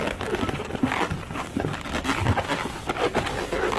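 Inflated pink 260 latex twisting balloon being folded and twisted by hand, the rubber squeaking and crackling against itself and the fingers in a run of short irregular creaks.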